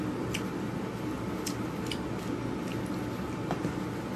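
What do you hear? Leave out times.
Eating sounds: a metal spoon now and then clicking and scraping against an aluminium foil food tray, with chewing, over a steady low hum.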